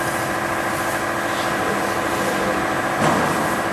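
Steady hum of workshop machinery with several held tones, and a short knock about three seconds in.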